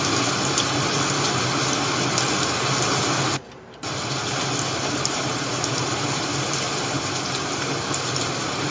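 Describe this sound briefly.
Ambient crackling-firewood and rain ASMR sound: a steady hiss with scattered sharp crackles.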